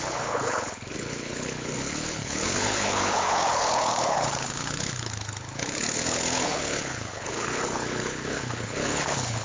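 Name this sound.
ATV engine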